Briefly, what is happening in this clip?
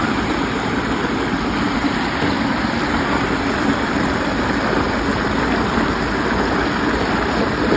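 Steady rush of a small creek spilling over a low bank in shallow cascades.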